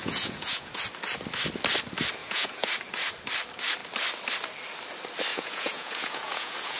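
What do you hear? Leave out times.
Water sprayer misting a bee swarm.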